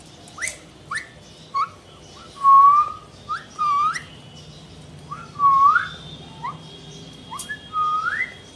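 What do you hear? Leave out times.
Alexandrine parakeet whistling: a string of short, sharp whistled notes.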